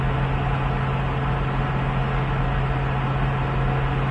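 Diesel engines of tracked hydraulic excavators running at a steady speed: an even, low hum with no revving or change in pitch.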